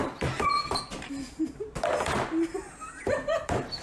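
A hand and a dog's paw slapping down on a wooden table in quick, irregular succession, sharp thumps about two or three a second, with bits of a person's voice in between.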